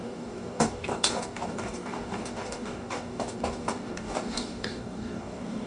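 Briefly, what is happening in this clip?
Wire whisk clicking and scraping rapidly against a stainless steel bowl as thick, boiled-down maple syrup, cooled to 175 degrees, is beaten until it lightens for maple candy.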